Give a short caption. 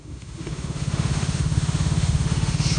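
Sound fading in to indistinct voices of a group of people talking outdoors, over a steady low rumble.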